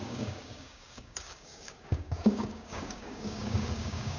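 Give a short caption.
A drywall compound tube's applicator head sliding along an inside wall-to-ceiling corner, scraping as it pushes joint compound into the corner.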